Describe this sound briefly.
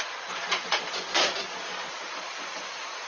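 Chana dal batter deep-frying in hot ghee in a kadai on medium flame: a steady sizzling hiss. A few sharp clicks rise over the hiss.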